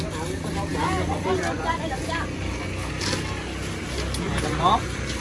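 Indistinct talking among several people, with a steady low rumble of traffic behind it.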